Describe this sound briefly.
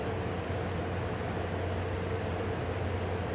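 Steady room noise: an even hiss over a constant low hum, unchanging throughout.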